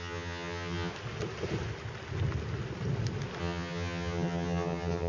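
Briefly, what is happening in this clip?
Steady rush of wind noise on the microphone with an uneven low rumble, as a plastic kayak is dragged over sand through brush.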